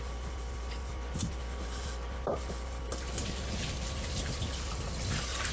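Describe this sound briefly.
Hand-washing dishes at a stainless-steel kitchen sink: aluminium pots and pans clink and clatter against the sink and each other, with water splashing from the tap.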